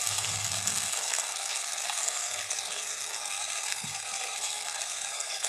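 Jackfruit curry sizzling steadily in a kadai as its gravy cooks down.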